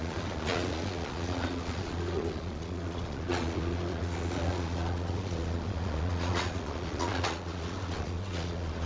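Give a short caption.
Freight cars of a mixed train rolling past close by, their wheels clicking irregularly over the rail joints over a steady low rumble.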